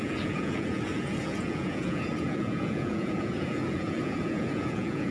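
Steady cabin noise of a passenger airliner in flight: a dense, even low rumble with a faint steady high tone above it.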